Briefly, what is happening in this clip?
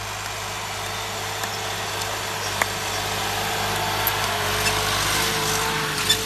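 Swaraj 969 tractor's diesel engine working steadily under load while pulling a field cultivator.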